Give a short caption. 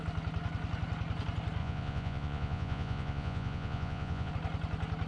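Kubota two-wheel hand tractor's single-cylinder diesel engine running steadily under load as it plows through a flooded rice paddy.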